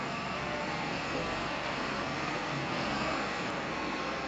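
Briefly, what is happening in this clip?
A large John Deere tractor's diesel engine idling steadily close by.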